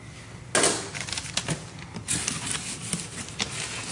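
Clear plastic wrapping crinkling and cardboard box flaps rustling during unpacking, a dense run of crackles starting about a second in.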